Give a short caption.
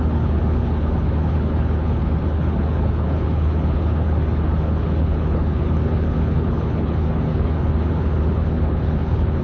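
Single-engine Cessna's piston engine and propeller running steadily, a constant low drone heard from inside the cockpit.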